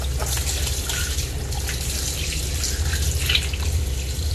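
Water running from a kitchen faucet onto a puppy being rinsed in the sink, a steady hiss with irregular splashes and drips as the wet coat is worked by hand.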